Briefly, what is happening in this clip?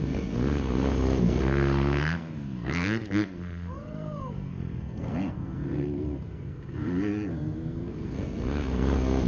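Motocross dirt bike engines revving over and over, their pitch climbing and dropping as the riders accelerate and back off around the jumps.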